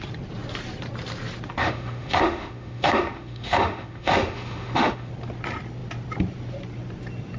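A kitchen knife chopping green onions on a cutting board: about five sharp chops roughly two-thirds of a second apart, then a few lighter taps.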